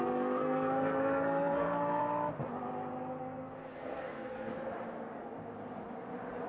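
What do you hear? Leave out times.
Audi R8 LMS Ultra GT3 race cars' V10 engines accelerating hard on track, pitch rising through each gear and dropping at each upshift, over several separate runs.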